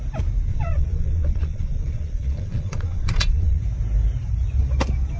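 Newborn puppies suckling at their mother's teats: scattered small wet sucking and smacking clicks, with one brief high puppy squeak about a second in, over a low rumble.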